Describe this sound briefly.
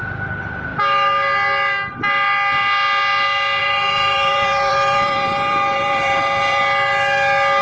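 Pakistan Railways GEU-40 diesel locomotive's air horn sounding long, held chord blasts as the train approaches.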